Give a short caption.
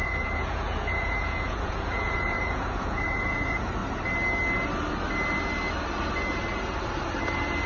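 Heavy diesel earthmoving machine running steadily with a deep engine rumble, its reversing alarm giving a steady series of evenly spaced high beeps.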